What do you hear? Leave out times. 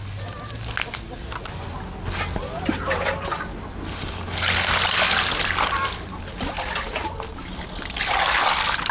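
Hands washing cucumbers and leafy greens in a metal bowl of water.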